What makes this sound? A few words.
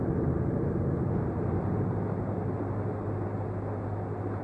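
machinery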